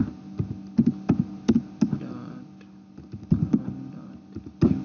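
Computer keyboard keys typed in short bursts of a few strokes, with a pause of over a second near the middle, over a steady low hum.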